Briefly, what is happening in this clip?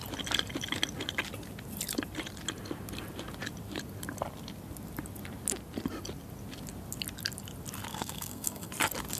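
Close-miked chewing of raw-fish sashimi and nigiri sushi: soft, wet mouth clicks and smacks, irregular and many, done loudly on purpose.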